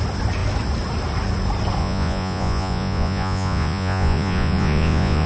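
Steady insect chirring over an even outdoor background hiss, with a faint low hum in the middle.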